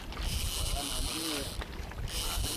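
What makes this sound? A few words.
fishing reel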